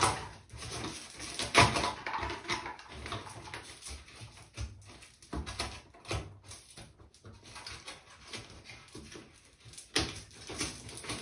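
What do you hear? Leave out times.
Plastic duct collar and foil flexible vent duct being pushed and twisted together by hand at a ceiling exhaust fan housing: irregular crinkling, scraping and knocks.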